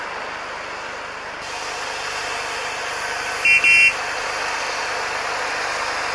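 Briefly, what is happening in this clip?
Heavy rubber-tracked tractor hauling a train of sledges over snow, its engine and tracks running steadily.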